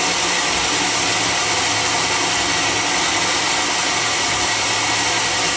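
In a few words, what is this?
band sawmill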